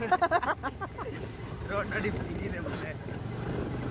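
Motorcycle engine running steadily under wind and road noise while riding, with a voice briefly in the first second.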